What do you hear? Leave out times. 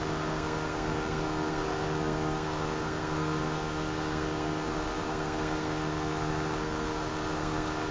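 Steady hiss with a constant low hum, unchanging.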